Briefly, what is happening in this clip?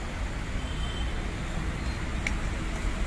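Steady low rumbling outdoor background noise, with a few faint sharp taps.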